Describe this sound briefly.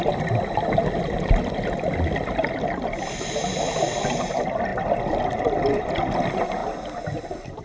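Scuba diver breathing through a regulator underwater.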